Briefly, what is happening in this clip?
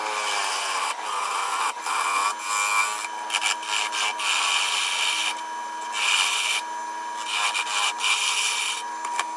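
Bowl gouge cutting the outside of a wet, off-round half-log bowl blank spinning on a wood lathe: a rough shaving noise that swells and fades with each pass, over a steady whine from the lathe.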